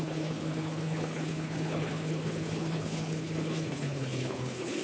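Yamaha 60 hp two-stroke outboard motor running steadily under way, over the wash of water and wind. About four seconds in the engine note dips lower for a moment, then climbs back.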